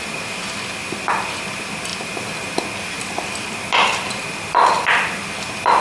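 Sharp knocks with a short ring: a dish or utensil striking the rim of a nonstick frying pan while rice is added to it. There are a few light ones at first, then four louder ones in the second half, over a faint steady high whine.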